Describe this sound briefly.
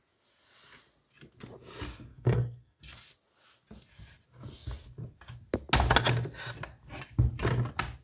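Irregular knocks, clicks and scrapes of plastic and metal chainsaw parts being handled as the carburettor and air-filter housing are lifted off a Partner 410 chainsaw on a workbench.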